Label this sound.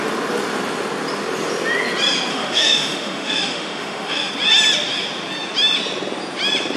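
animal call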